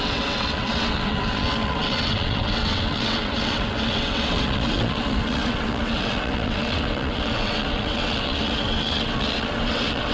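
Electric Sur-Ron dirt bike riding along a paved road: wind rushing over the action camera's microphone with tyre noise and a steady motor and drivetrain whine.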